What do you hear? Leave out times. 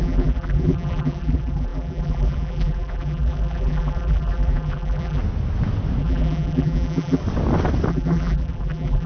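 Wind rushing over the microphone of a skier going downhill, a steady low rumble.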